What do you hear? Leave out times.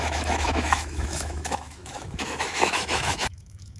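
Soapy wash mitt scrubbing a fibreglass boat hull.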